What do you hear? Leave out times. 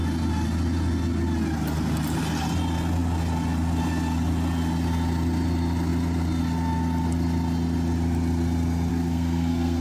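Bobcat compact track loader's diesel engine running loud and steady close by.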